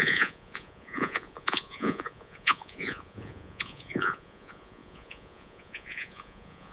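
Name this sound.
mouth noises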